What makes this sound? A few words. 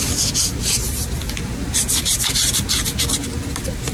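paintbrush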